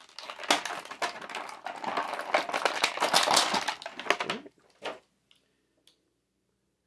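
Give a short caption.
Plastic action-figure packaging crinkling and rustling as the figure is pulled out of it, with many small clicks and crackles.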